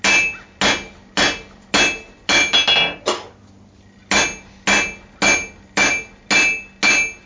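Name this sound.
hammer on anvil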